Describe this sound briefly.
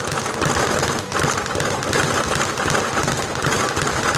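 Speed bag being punched in a fast, continuous rattle of rapid hits, the bag slapping against its rebound board.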